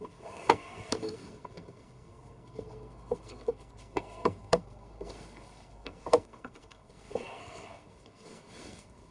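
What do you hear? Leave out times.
Scattered light clicks and taps of hand work on a truck door's inner metal frame, with a few brief rustling scrapes, as a replacement window regulator is lined up with its bolt holes.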